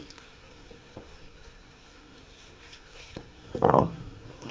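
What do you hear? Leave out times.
Wet, sticky squelches and drips of a hand scooping and squeezing thick ground urad dal batter, in scattered short bursts with a few clicks.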